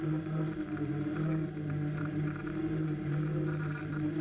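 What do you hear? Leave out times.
Electric motors and propellers of a hovering multirotor, heard from on board.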